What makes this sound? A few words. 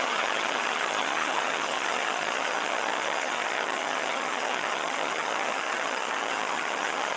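stream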